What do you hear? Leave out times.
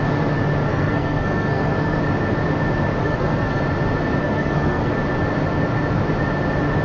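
A Fuzhou Metro Line 4 train stands at a station, its electrical equipment humming steadily at a few fixed pitches.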